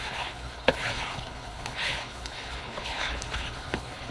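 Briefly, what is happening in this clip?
Wooden spoon stirring cooked sliced steak, onions and mushrooms in a mixing bowl: soft wet squishing of the food, with a handful of sharp knocks as the spoon hits the bowl.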